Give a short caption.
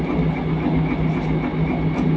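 Steady mechanical hum throughout, with a few faint clicks and soft squishes of fingers working rice and curry on a steel plate.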